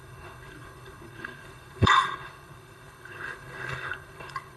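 Metal cutlery strikes a ceramic plate once about two seconds in, a sharp clink with a brief ring, followed by faint soft noises of eating.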